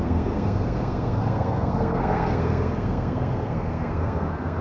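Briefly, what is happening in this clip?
Road traffic on a bridge.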